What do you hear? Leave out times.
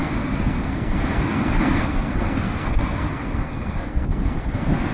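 Wind rushing over the camera's microphone as a mountain bike descends a dirt forest trail at speed, mixed with the rumble of the tyres and bike over rough ground.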